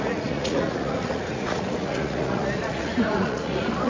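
A murmur of visitors' voices with scattered sharp, irregular clicks of hard steps on stone paving.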